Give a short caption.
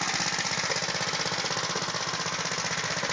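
1960 Gravely L walk-behind tractor's single-cylinder engine running steadily, with a rapid, even firing beat.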